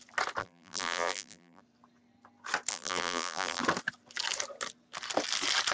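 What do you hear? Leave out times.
A box of SPX hockey cards being torn open and unpacked: its wrapping and cardboard crinkle, crackle and rustle in irregular bursts, with short pauses. A faint steady hum runs underneath.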